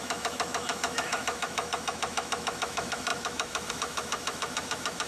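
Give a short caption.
AMC Eagle engine running with a rapid, even knock. The owners suspect bottom-end or wrist-pin trouble, though one doubts it is bottom-end noise because the knock seems too rapid.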